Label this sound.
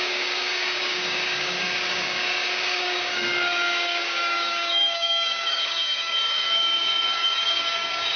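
router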